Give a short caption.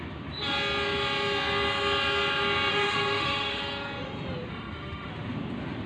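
Passenger train running, heard from inside a carriage: a steady low rumble of the wheels on the track.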